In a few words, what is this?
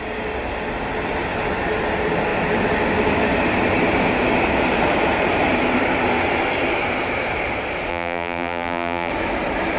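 freight train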